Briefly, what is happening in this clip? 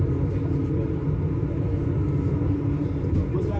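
Inside a moving regional passenger train: a steady rumble of wheels on the track with a constant drone from the train's drive.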